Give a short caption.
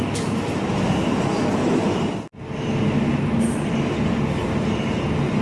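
Railway wheel drop machinery running steadily with a dense mechanical hum as it lifts a locomotive pony truck into place.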